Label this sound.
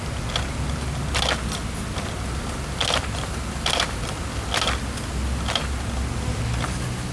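bicycle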